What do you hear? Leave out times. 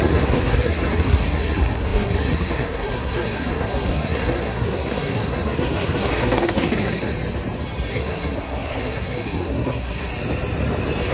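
Mixed freight train rolling past: covered hoppers, a gondola and tank cars, their steel wheels running steadily over the rails.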